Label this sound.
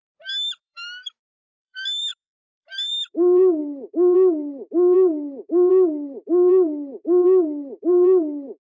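eagle, owl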